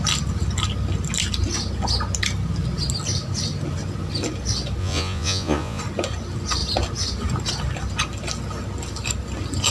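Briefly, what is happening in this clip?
Close-miked chewing of hand-mixed rice and curry, with many small, irregular wet mouth clicks and the soft squelch of fingers working rice on a steel plate.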